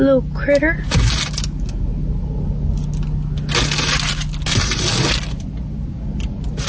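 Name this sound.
slap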